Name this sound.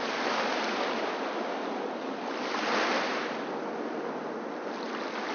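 waves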